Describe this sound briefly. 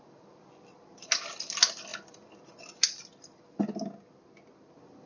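Scissors snipping through the rubbery skin of a water-filled squeeze toy, with liquid dripping and splashing into a plastic bowl and wet squishing as the toy is squeezed. The sounds come in short bursts with quiet gaps between them, and there are two dull knocks.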